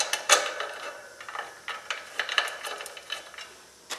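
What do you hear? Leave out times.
Socket ratchet clicking in several quick runs, with light metal clinks, as the bolts of a clutch pressure plate are run into the flywheel; quieter pauses between the runs.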